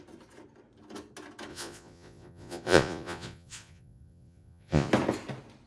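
Side panel of a Dell Inspiron 3880 desktop case being unfastened and slid off: a string of clicks and knocks, the loudest about two and a half seconds in, then a longer scraping burst about four and a half seconds in.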